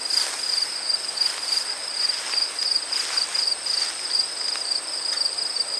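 Steady high-pitched insect chirping, a fast pulsing trill that never stops, with a few soft rustling steps along the garden path.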